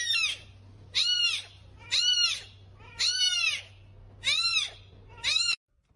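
Very young kitten mewing: six high-pitched cries, about one a second, each rising then falling in pitch. Near the end a short, lower-pitched sound ends in a loud thump.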